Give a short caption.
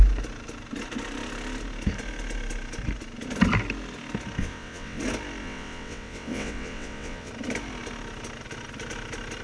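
Off-road dirt bike engine running along.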